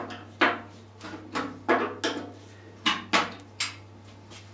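A flat-blade screwdriver working the door latches on a bandsaw's sheet-metal upper wheel cover: about ten sharp, irregular metallic clicks and knocks.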